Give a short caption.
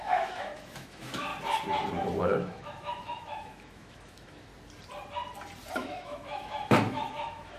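Gloved hands kneading and pressing wet clay onto a stone slab, with several dull thumps as it is patted down.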